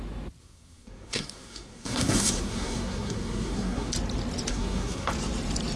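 A few sharp clicks and clinks of kitchenware over a low steady hum. A brief hush near the start is broken by one sharp click, and the hum returns about two seconds in.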